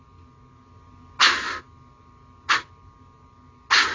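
Canada goose call blown by mouth in three raspy notes: a longer one about one and a half seconds in, a short clipped one about a second later, and another longer one near the end. These are jump moan notes, each cut off at the back of the throat.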